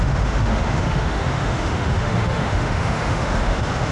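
Swollen river in flood rushing past: a steady, dense roar of fast floodwater with a low rumble underneath.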